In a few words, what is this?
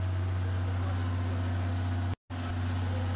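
steam locomotive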